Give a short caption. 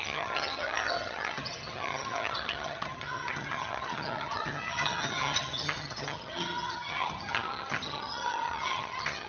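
Live junior high basketball play on a hardwood gym floor: the ball dribbling with repeated sharp bounces, mixed with shouts and chatter from players, coaches and spectators, echoing in the large gym.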